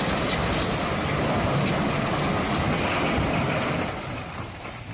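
Tata Prima tipper truck dumping a load of quarry rock: rocks rumbling and clattering out of the raised steel body into a hopper chute, over the truck's running engine. The rumble eases about four seconds in as the load runs out.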